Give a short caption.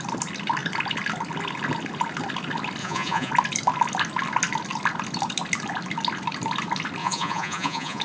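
Running water, steady, with many small splashes and drips.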